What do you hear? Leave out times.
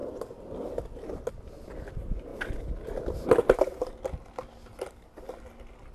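Skateboard rolling over asphalt.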